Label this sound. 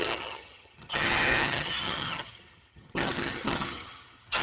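power tool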